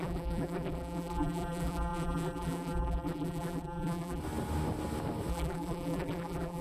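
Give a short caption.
SJX 2470 jet boat under way, its engine and water jet running steadily, heard from inside the cabin together with a rush of wind and water.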